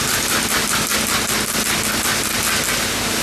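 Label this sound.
spray bottle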